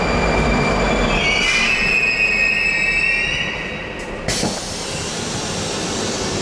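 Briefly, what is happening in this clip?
81-740 Rusich metro train braking into a station.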